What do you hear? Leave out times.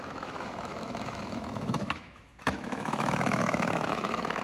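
Skateboard wheels rolling over rough paving stones, growing louder as the board comes closer.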